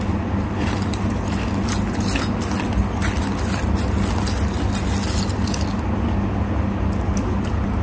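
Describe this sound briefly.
Defrosted freezer frost squeezed and crumbled by hand in a steel bowl: scattered soft crunches and crackles over a steady low hum.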